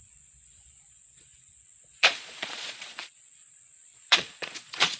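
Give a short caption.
A Dodos 777 oil-palm pruning chisel on a long pole striking and chopping into the bases of palm fronds.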